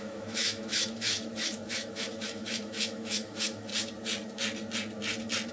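RazoRock German 37 slant safety razor scraping through lathered stubble under the chin in quick, short strokes, about four a second, starting just under half a second in. A faint steady low hum runs underneath.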